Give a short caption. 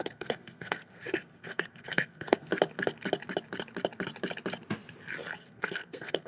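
Metal spoon stirring a thick batter of grated cassava, egg and milk in a bowl.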